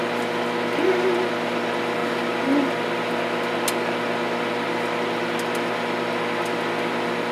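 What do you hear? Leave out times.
Microwave oven running with a steady hum while heating food.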